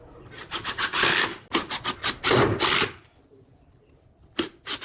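A cordless drill boring holes into a pine frame: the bit chews through the wood in several rasping bursts over a couple of seconds. A few short sharp knocks follow near the end.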